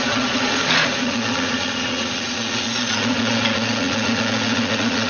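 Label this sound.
bandsaw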